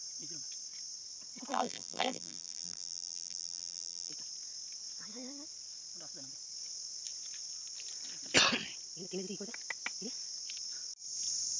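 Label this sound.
insects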